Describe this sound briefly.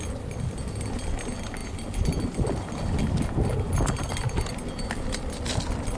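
Mountain bike riding fast down a dirt trail: a steady low rumble of tyres on dirt and leaves, with irregular clicks and knocks of the bike rattling over bumps.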